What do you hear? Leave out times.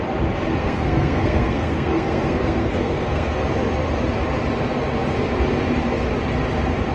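Sanitation trucks fitted with front snow plows approaching down the street.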